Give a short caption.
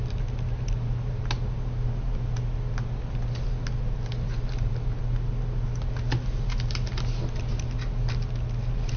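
Scattered small plastic clicks and taps from hands handling a laptop LCD panel and seating its video ribbon cable, over a steady low hum.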